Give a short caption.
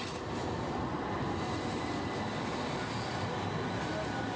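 Modern electric trams running past close by on street rails: a steady, loud rumble of wheels and motors over city traffic noise.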